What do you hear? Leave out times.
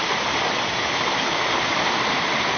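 Water of a small waterfall rushing steadily over rock slabs.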